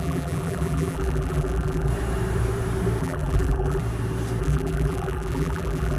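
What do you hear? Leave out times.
Steady low hum inside a stationary Seibu 001 series Laview express car.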